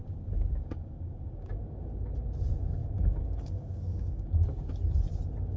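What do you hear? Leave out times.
Steady low rumble of a car's engine and tyres heard from inside the cabin while driving through town streets, with a few faint clicks and rattles.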